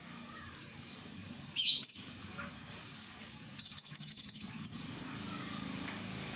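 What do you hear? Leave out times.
Brown-throated sunbird (sogok ontong) calling loudly.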